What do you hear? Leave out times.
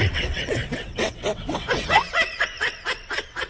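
Laughter in quick, repeated, high-pitched bursts throughout.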